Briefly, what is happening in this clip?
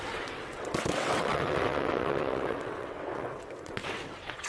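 Fireworks display.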